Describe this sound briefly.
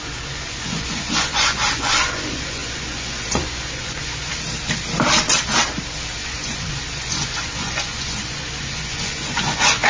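Kitchen food-prep sounds: a knife cutting raw pork on a plastic cutting board, with scattered knocks, scrapes and dish clinks over a steady hiss.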